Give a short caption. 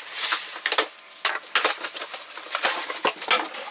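Cardboard shipping boxes being opened and unpacked by hand: irregular rustling of cardboard and plastic packing, with scattered knocks and clicks as parts are handled.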